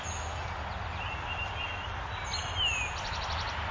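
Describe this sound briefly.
Songbirds singing in spring woods.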